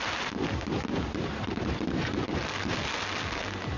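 Aerial fireworks bursting overhead, a rapid run of crackling pops with two swells of hissing crackle, one at the start and another about three seconds in.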